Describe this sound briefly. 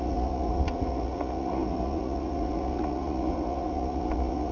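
Steady machine hum made of several constant tones.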